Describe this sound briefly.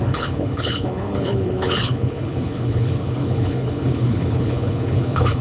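Metal spatula stirring and scraping fried fish chunks, petai beans and chillies around a wok over a steady sizzle.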